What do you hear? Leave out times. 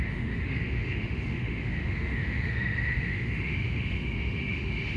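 Running noise of an N700S Shinkansen heard inside the passenger cabin: a steady low rumble and hiss, with a thin high whine that drifts slightly up and down in pitch.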